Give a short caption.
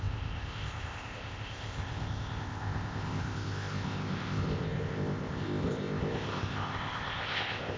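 Scania R580 V8 and DAF CF tractor-trailers' diesel engines approaching, a low drone with shifting pitch that grows louder as the lorries draw near.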